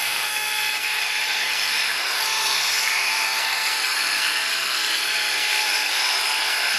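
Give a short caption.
Angle grinder running steadily, a continuous motor whine, with a wooden stick held against its spinning disc, grinding the tip to a point with a gritty rasping.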